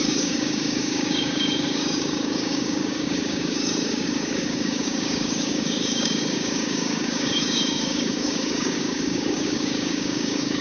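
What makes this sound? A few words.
background hum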